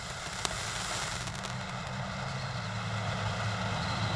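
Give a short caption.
Snow Cone ground fountain firework burning, a steady hiss of spraying sparks.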